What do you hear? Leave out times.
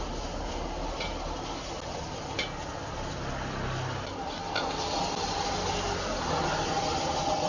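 Steel ladle stirring and scraping noodles around a hot wok, with steady sizzling from the frying food and a few sharp clinks of the ladle against the wok.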